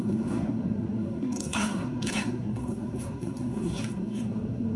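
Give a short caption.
Light clicks, taps and scrapes of craft supplies handled on a paper-covered tabletop: a sheet of card laid down and a white paint tray picked up and set down.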